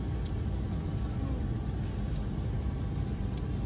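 Steady low rumble of airliner cabin noise, the jet engines and rushing air heard from inside the cabin on final approach.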